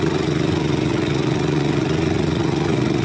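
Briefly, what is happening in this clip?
Small boat's motor running steadily at speed, with water rushing and splashing along the hull.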